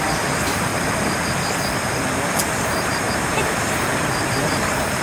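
Steady outdoor background noise, an even hiss with faint steady high-pitched tones over it and a single faint click about two and a half seconds in.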